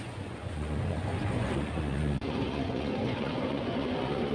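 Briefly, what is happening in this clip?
Vintage military vehicles' engines running over a series of cuts. First a sidecar motorcycle splashing through a stream.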